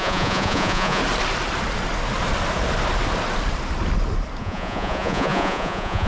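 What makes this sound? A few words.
ocean waves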